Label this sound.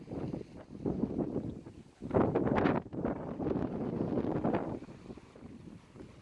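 wind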